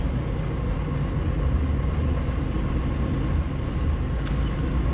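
Doosan 4.5-ton forklift's engine running steadily, heard from inside the cab as the forklift manoeuvres: an even low rumble.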